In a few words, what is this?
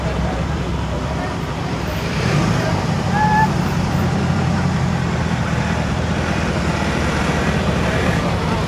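car engine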